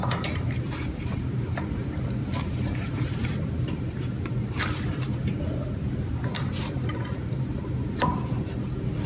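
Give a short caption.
Scattered light clicks and taps of steel parts being handled on a lathe's spindle fitting while a collet closer is installed, with a steel bar fitted into one of the fitting's holes, over a steady low hum.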